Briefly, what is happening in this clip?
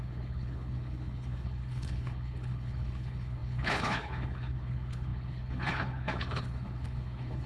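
Compact excavator's diesel engine running steadily, with scattered crashes and clatters of mobile-home demolition debris as the bucket digs into and drops rubble.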